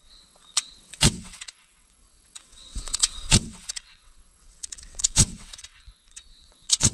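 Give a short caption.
Beretta Elite 92 CO2 air pistol firing 4.5 mm steel BBs into a 6 mm fiberboard target.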